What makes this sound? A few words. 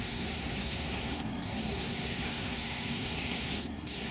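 spray gun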